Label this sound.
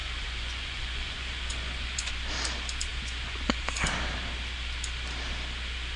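computer mouse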